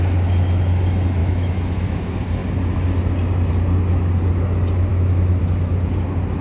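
Street traffic ambience dominated by a steady low hum of idling vehicle engines.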